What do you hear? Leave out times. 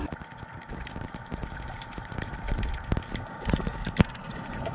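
Underwater sound through a GoPro's waterproof housing.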